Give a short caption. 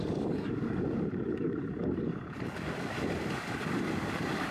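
Kubota M6040SU tractor's diesel engine running steadily while its tyres and rear tiller churn through deep, waterlogged mud.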